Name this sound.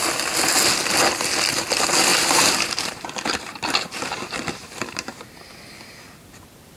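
plastic bag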